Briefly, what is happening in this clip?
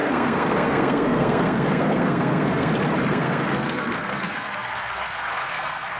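Heavy rain falling steadily.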